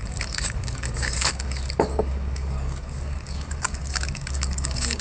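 Thin steel diesel-engine piston rings clicking and rattling against each other as they are pulled apart and handled, with one sharp click about two seconds in. A steady low hum runs underneath.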